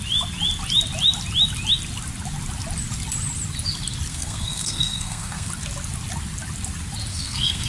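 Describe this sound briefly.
Running creek water with a steady low rush.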